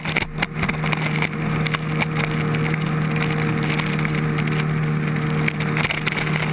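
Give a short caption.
Jet ski engine running at steady speed while towing a wakeboarder, under a constant rush of spray and churning wake water. The engine note dips briefly a few times.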